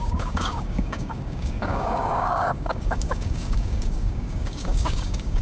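Chickens clucking softly, with scattered sharp taps and a brief burst of noise a little before the middle.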